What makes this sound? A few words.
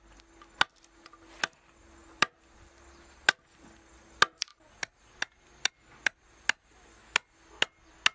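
wood chopping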